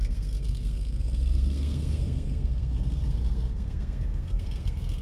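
Supercharged 6.2 L LT4 V8 of a heavily modified C7 Corvette Z06 idling with a big-cam lope, a low, uneven rumble. It is heard from inside a following car.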